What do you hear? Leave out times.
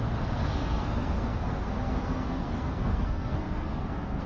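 Downtown street traffic.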